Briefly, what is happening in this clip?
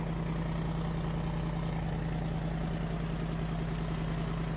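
A riverboat's engine running at a steady cruising speed, a loud continuous drone with a strong low hum, over the rush of churning water from the wake.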